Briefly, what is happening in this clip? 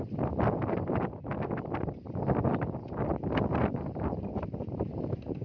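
Wind buffeting the microphone, with irregular rustling as a puppy noses and digs through cloth, plastic and cardboard on the ground.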